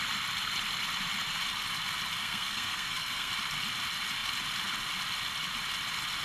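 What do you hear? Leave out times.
Creek water rushing and splashing down a small rocky cascade, a steady hiss.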